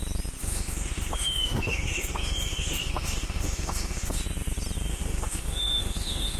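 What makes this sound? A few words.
bird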